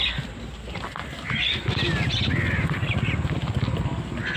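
Small birds chirping repeatedly, with one sharp click about a second in. A low, evenly pulsing hum, like a motor, comes in about two seconds in and keeps going.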